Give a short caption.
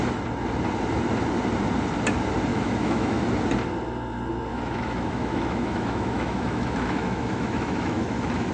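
Vintage room air conditioner running steadily, fan blowing and its Sanyo rotary compressor cooling, smooth and even, with a low hum.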